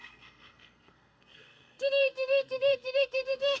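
A high-pitched, cackling laugh: a quick run of about a dozen 'ha's at one pitch, about six a second, starting about halfway through.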